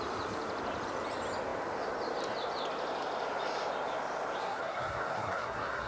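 Steady hum of road traffic with a car and a van driving past, while small birds chirp briefly several times.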